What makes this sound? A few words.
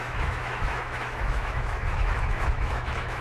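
applause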